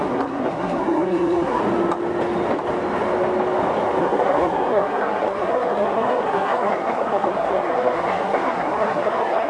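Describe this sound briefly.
Sotetsu 11000 series electric train heard from inside its motor car.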